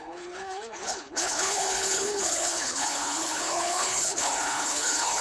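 Motorcycle engine imitated with a drink can: a buzzing tone that revs up and down, then a louder, steadier drone that steps down in pitch a few times, like a motorbike running through its gears.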